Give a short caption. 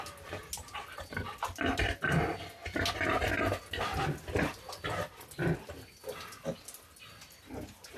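Pigs, a sow and her piglets, grunting in the pen, in three louder spells with quieter sounds between.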